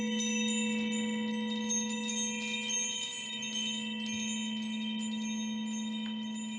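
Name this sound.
chimes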